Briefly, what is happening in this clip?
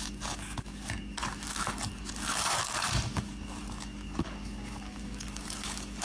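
Floam, slime packed with tiny polystyrene foam beads, being poked, squeezed and kneaded by hand: a continuous run of small crackles and pops as the beads squash and shift.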